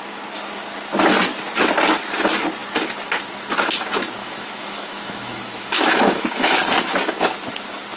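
Stiff woven-plastic bag crinkling and rustling as a cat pounces on it and paws at it. The crackles come in two flurries: a run of crackles from about half a second in, then a louder burst around five and a half seconds in.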